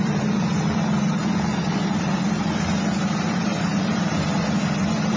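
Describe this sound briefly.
Peanut-shelling machine running under power from its small engine: a loud, steady engine drone with the machine's hulling noise over it, as peanuts are shelled.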